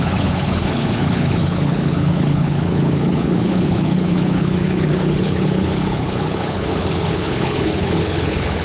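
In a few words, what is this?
crane truck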